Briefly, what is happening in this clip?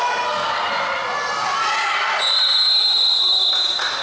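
Basketball game in a gym: the ball bouncing on the hardwood court amid echoing voices from players and spectators.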